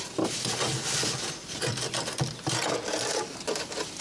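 Irregular rubbing, scraping and clicking of hands working a plastic EVAP canister vent solenoid loose from its mount under the car, in short uneven strokes.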